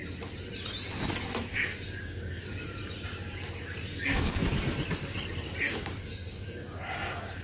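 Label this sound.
bird wings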